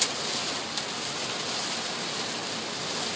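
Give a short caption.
Steady rush of heavy rain on a moving car, heard from inside the cabin, mixed with tyre hiss on the wet road.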